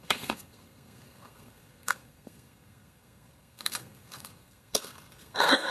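A baby biting and chewing crunchy animal crackers: a few separate sharp crunches and clicks spaced through, with a louder, longer burst of sound about five and a half seconds in.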